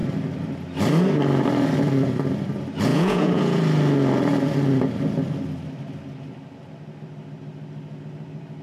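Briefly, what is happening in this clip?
C5 Corvette's 5.7-litre V8 through a custom valved exhaust. It fires up with a flare and settles to a steady idle, and after a short break it flares up again.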